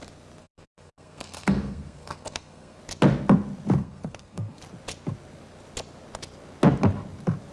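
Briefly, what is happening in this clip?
Irregular hollow thunks and knocks of store mannequins being handled and bumped against one another, with several louder clusters of knocks spread through the stretch.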